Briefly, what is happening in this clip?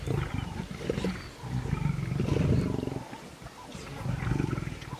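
Lions growling while feeding on a kudu carcass.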